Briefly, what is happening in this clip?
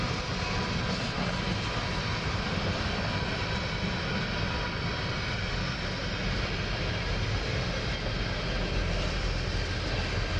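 Canadian Pacific freight train's covered hopper cars rolling past: a loud, steady rumble of steel wheels on the rails.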